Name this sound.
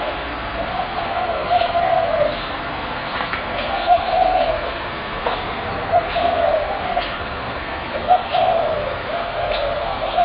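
dove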